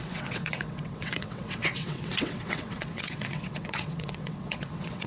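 Fingers picking and prying at a small cardboard puzzle-cube box that is hard to open: faint, scattered scratches, clicks and light tearing.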